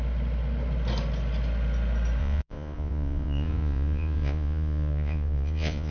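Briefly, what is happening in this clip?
Large diesel engine of heavy machinery running steadily.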